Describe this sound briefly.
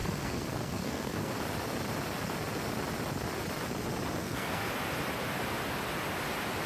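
PS-21EC S4 bottle-cap inspection machine running: the steady, loud noise of its cap feeder, spinning disc and vacuum conveyor, with no clear tone.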